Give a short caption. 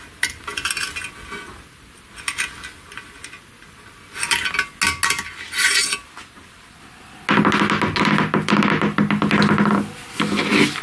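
Disc sander running with a thin metal blade held in pliers grinding against its abrasive disc, a steady gritty rasp over the motor hum.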